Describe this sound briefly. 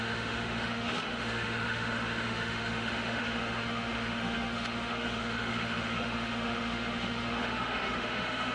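JCB 3DX backhoe loader's diesel engine running steadily as the backhoe arm digs, with about five short sharp knocks scattered through.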